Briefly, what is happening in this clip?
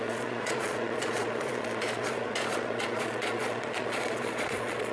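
Scissors snipping through headliner material as it is trimmed at the windscreen opening, with the sheet crinkling as it is handled. It comes as a faint run of short, irregular snips over a steady low hum.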